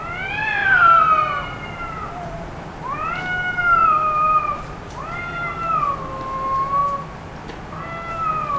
Sound effects > Animals
Cat chorus recorded by an overnight drop rig in Aroumd, Morocco. The equipment used was a pair of Primo EM272s into a Zoom F3. Recorded early morning 13th May, 2025. The sound of a nearby river (Oued Rheraya) is also heard (this is not machine hiss). The brief performance is brought to an abrupt end when someone opens a creaking door.